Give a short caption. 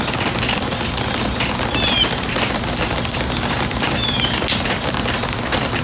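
Steady rain falling, with many sharp drip ticks close by. A bird chirps several times, short falling notes, often two in quick succession.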